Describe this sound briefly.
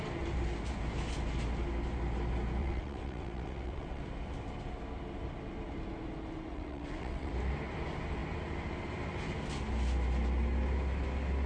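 Interior sound of a 2005 Scania CN94UB Omnicity single-deck bus on the move.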